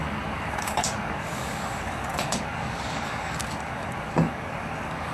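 Blue Bay Shepherd gnawing a frozen raw deer leg: a handful of short, sharp crunches of teeth on frozen meat and bone, a second or so apart, the loudest about four seconds in.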